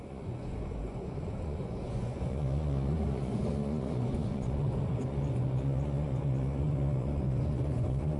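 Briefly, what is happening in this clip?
Car running and driving, heard from inside the cabin.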